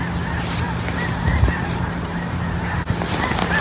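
A distant flock of snow geese and Canada geese honking faintly, with many small calls overlapping throughout.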